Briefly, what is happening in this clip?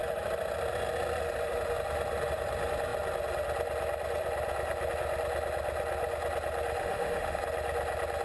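Motorcycle engine running steadily under the rider, heard from a camera mounted on the bike, mixed with wind and road noise.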